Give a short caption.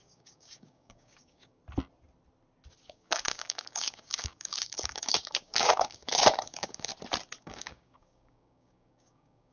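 Paper-and-foil crinkling and tearing of baseball card packs and cards being handled.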